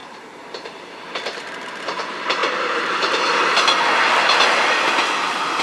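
Kantō Railway Kiha 100-series diesel railcar running past, growing louder to a peak about three and a half to four and a half seconds in, with its wheels clicking over the rail joints.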